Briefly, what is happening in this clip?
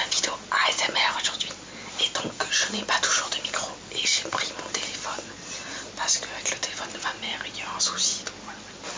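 A young man whispering, in short breathy phrases.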